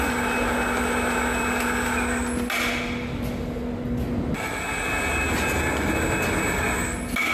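Electric overhead hoist running as it lifts and carries a steel bar on a sling, a steady motor hum whose tone changes about four seconds in. Two sharp metal clanks, one about two and a half seconds in and a louder one near the end.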